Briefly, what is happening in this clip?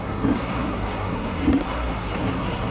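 Enduro dirt bike engine revving up and down as the throttle is opened and closed while riding, with frequent short knocks.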